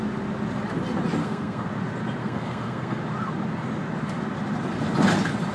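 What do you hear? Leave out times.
Diesel city bus running, heard inside the cabin: a steady engine and road hum.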